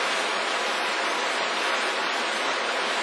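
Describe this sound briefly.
Stormwater runoff from a hard rain rushing down a concrete channel in a churning white-water torrent: a steady, loud rush of water.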